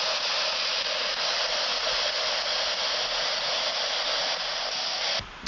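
Spirit box radio giving out steady white-noise static through its small speaker, a constant hiss that is switched off abruptly near the end.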